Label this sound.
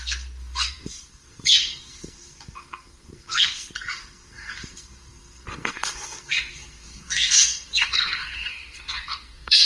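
cockatiel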